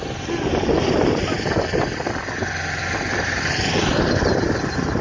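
Blizzard wind buffeting the phone's microphone: a rough, uneven rumble that rises and falls with the gusts.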